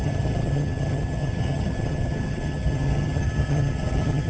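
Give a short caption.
Helicopter in flight heard from inside the cabin: a loud, steady drone of rotor and engine, heaviest in the low end, with a faint steady high tone over it.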